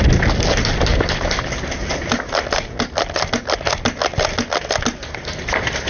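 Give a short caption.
Airsoft gunfire.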